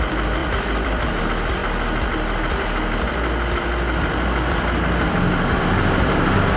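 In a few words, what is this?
truck engine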